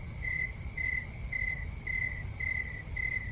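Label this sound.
cricket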